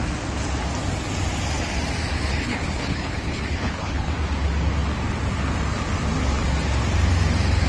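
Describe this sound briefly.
Rainy city street ambience.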